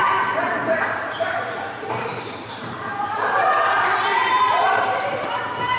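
Volleyball rally in an echoing sports hall: players' voices calling out, with a ball contact about one and a half seconds in.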